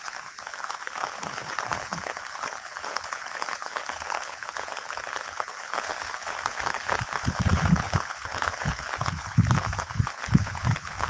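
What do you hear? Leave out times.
Steady rain pattering, a dense hiss of many fine drops.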